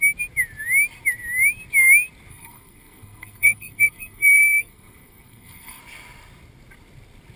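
A run of loud whistles sliding quickly up and down in pitch for about two and a half seconds. After a short gap, a second, shorter run of quick whistled chirps ends about four and a half seconds in.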